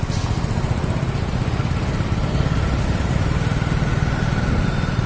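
Engine and road noise of a two-wheeler ridden slowly through town traffic, a steady low rumble with other motorcycles and cars close by. A faint steady whine joins about one and a half seconds in.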